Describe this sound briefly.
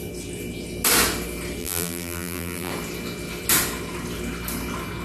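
Hot water poured from a ceramic kettle into an aluminium pan to fill a water bath, a faint steady trickle. A few sharp knocks break in.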